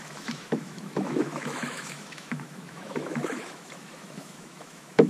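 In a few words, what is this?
canoe paddle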